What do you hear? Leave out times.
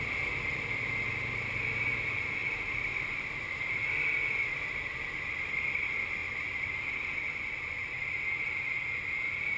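Steady drone of a nine-cylinder radial aircraft engine and its propeller, with wind rush, heard inside a tandem trainer's cockpit.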